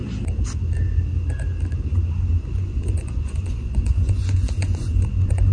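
Satin scrunchies rustling as they are handled and slid onto the metal hooks of a wire grid rack, with scattered light clicks.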